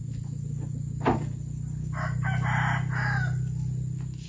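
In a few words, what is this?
rooster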